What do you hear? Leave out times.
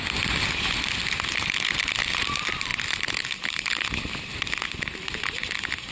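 Typhoon rain and wind buffeting a wearable camera, a dense rushing noise full of sharp ticks of raindrops striking the housing.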